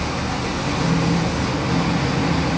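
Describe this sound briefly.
Aluminum-block LS 427 cubic-inch V8 crate engine running on an engine dyno.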